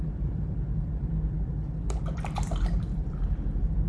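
Watercolour brush briefly swished in water: a short wet clicking splash about two seconds in, lasting about a second, over a faint steady low hum.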